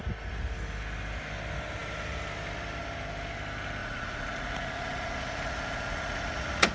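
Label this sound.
truck engine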